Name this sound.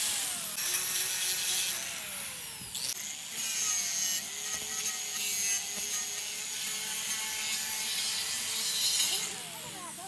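angle grinder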